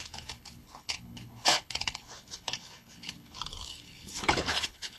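Small scissors snipping around a stamped image in white card: a few faint, irregular snips.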